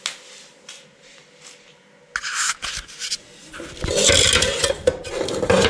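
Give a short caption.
Burner pot of a home-made waste-oil boiler being worked loose and pulled out from under the boiler, metal scraping and clinking on metal. Scattered clicks first.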